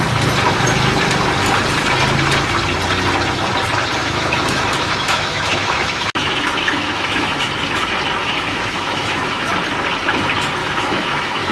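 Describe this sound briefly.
Water running steadily.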